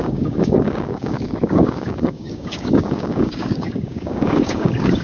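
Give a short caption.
Wind gusting on the microphone over water lapping at a small open boat's hull, with a few light knocks.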